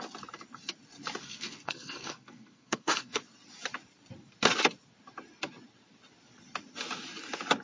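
A cardboard-and-plastic action-figure window box being pulled open by hand: scattered crinkling and rustling, with sharp clicks of plastic and cardboard, louder about halfway through and again near the end.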